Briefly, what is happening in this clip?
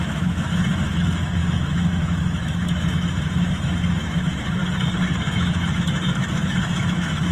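Rice combine harvester's diesel engine running steadily with the hum of its threshing machinery as it harvests a rice paddy.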